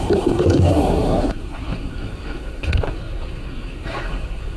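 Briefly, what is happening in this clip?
Wind and water noise with a few knocks and bumps of handling aboard a small fishing boat.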